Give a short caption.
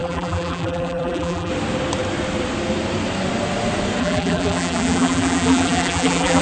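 Kintetsu electric train approaching a station platform, its running noise growing steadily louder.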